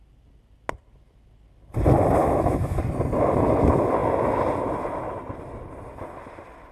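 A sharp crack, then about a second later a sudden loud rushing hiss as the bullet-struck HP laptop's battery vents and bursts into flame; the hiss fades away over the next few seconds.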